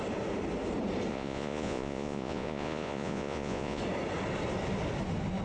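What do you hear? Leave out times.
Container freight train's flat wagons passing close by, a loud, steady rumble and clatter of wheels and bogies on the rails with a steady low hum underneath.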